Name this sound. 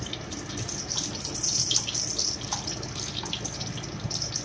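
frying pan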